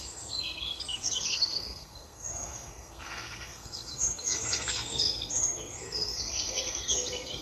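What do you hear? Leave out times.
Several wild birds chirping and singing, their calls overlapping.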